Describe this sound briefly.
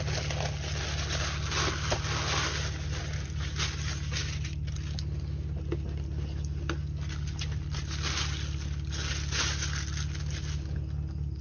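Irregular crinkling and rustling of sneaker packaging being handled during an unboxing, over a steady low hum.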